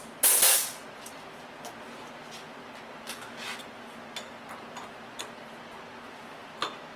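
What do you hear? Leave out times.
Compressed-air blow gun fired in about five short, loud blasts, clearing aluminum chips from the freshly hole-sawed flat bar and the milling vise.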